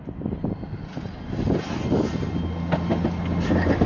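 TransPennine Express Class 802 bi-mode train running slowly into the platform, its underfloor diesel engines giving a low, steady hum that grows louder as the front draws level, over the rumble of wheels on the rails.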